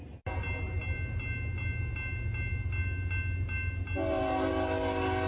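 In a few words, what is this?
train horn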